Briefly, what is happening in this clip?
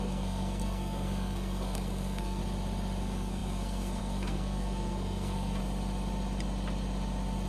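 Mahindra 1626 compact tractor's diesel engine running steadily, with a thin steady whine over the engine note.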